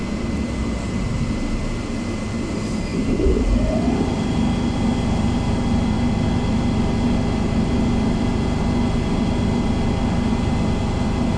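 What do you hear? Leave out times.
Cabin of a BKM 321 trolleybus under way: steady rumble of road and running gear.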